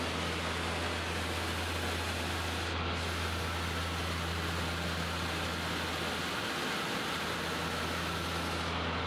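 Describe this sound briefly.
Steady engine drone inside the cabin of a small passenger aircraft: a strong low hum with a fainter steady tone above it and an even hiss over the top.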